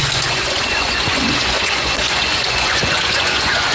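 A motorcycle engine's steady drone fades out about half a second in, leaving a faint, even outdoor hiss with scattered small ticks.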